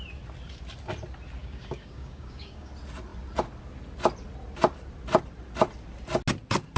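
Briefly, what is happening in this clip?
A cleaver chopping lemongrass stalks on a wooden chopping board.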